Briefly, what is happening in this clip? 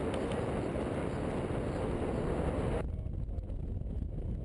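Airflow buffeting the microphone of a paraglider pilot's harness-mounted camera in flight: a steady low rumble.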